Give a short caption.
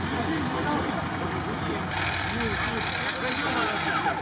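Off-road vehicle engine idling steadily under the chatter of a crowd.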